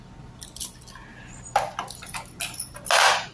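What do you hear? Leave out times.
Small stationery items being handled and set into the compartments of a clear plastic organizer tray: light clicks and taps on plastic.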